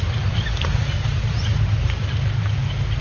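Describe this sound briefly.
Forest ambience: a steady low rumble under faint, rapidly repeated high chirps.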